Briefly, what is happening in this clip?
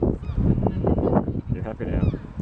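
Wind buffeting the microphone, with birds giving repeated falling, honking calls over it.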